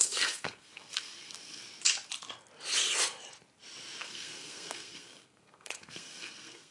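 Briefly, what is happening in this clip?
Close-miked biting and chewing of a soft, cheese-filled pizza slice, the mouth sounds coming in irregular bursts.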